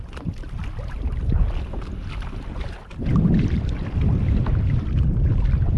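Wind buffeting the microphone on an open-water kayak, with choppy waves slapping and splashing against the kayak's hull. The wind drops briefly about two and a half seconds in, then picks up louder.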